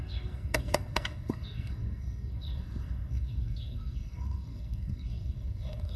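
A quick cluster of sharp plastic clicks about half a second in as the spark plug wire's connector is pulled off a Mercedes ignition coil. Birds give short, falling chirps over and over in the background.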